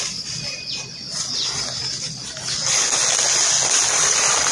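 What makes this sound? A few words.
leaves rustling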